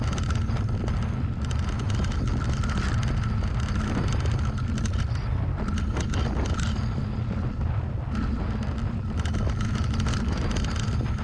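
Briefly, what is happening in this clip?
Wind buffeting the camera microphone over the noise of a mountain bike's knobby tyres rolling on a dirt trail: a steady low rumble with hiss on top.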